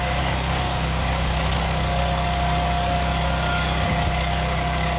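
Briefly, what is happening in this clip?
NorthStar 37-ton log splitter's small gas engine running steadily while the control lever works the splitting ram, with a steady high whine over the engine.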